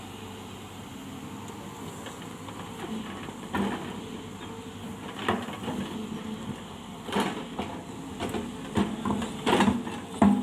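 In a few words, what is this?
excavator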